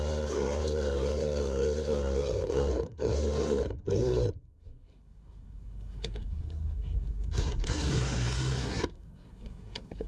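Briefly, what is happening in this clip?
Cordless electric ratchet run in four bursts of whirring with a wavering pitch.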